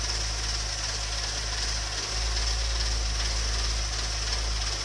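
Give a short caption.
Alfa Romeo 166's 3.0 V6 Busso engine starting for the first time after a rebuild.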